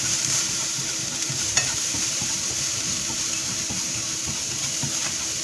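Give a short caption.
Mushrooms sizzling steadily in very little oil in a nonstick frying pan, with scattered light clicks as they are turned over by hand.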